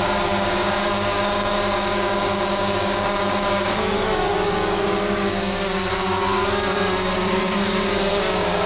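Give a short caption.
Multirotor drone in flight.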